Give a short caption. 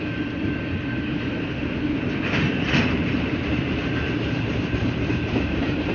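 Double-stack intermodal freight train's container well cars rolling past.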